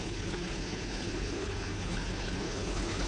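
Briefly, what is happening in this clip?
High-pressure water jets of a Mark VII touch-free automatic car wash blasting the car, heard from inside the cabin as a loud, steady low rumble with a hiss of spray.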